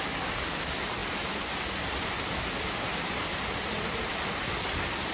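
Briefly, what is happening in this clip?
Steady rush of falling water running into a pool.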